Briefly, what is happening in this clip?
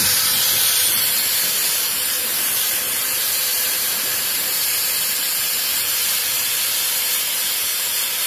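INGCO electric drill running steadily with a small wire brush bit scrubbing over the spokes of an alloy wheel: a steady hiss over a steady whine.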